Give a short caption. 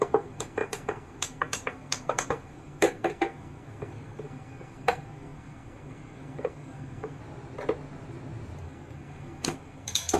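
Sharp plastic clicks and taps on a Prestige induction cooker's push-button switch panel, singly and in quick runs of several, over a steady low hum.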